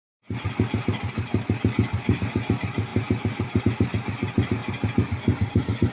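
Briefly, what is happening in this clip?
A Neptune 125 motorcycle engine idling through an aftermarket exhaust silencer.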